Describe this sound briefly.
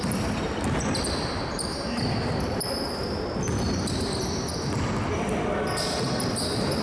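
Basketball game play in a large gym: a basketball bouncing on the court floor, with players' voices echoing around the hall.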